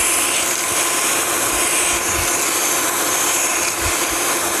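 Flat file held against the freshly turned journal of a cast cane-mill roller spinning in a metal lathe: a steady rasping hiss, with the lathe running underneath.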